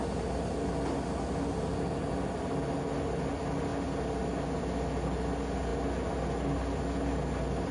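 Steady low rumble and hum of a moving vehicle.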